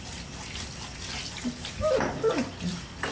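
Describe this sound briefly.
Water running from a handheld bath sprayer with a rubber brush head onto a puppy in a bathtub. It makes a steady spray hiss with splashes as the water hits the puppy's coat and the tub.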